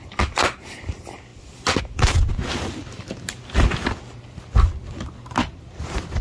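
Handling noise: a string of sharp plastic clicks and knocks, about eight spread over several seconds, as a plastic Blu-ray case is handled and closed.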